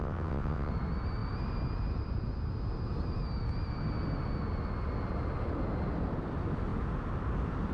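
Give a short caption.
Steady road and engine noise of a car driving down a mountain road.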